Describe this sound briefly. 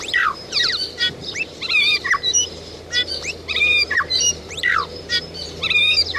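Birds chirping and calling.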